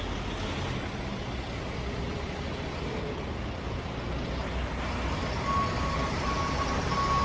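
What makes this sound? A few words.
telehandler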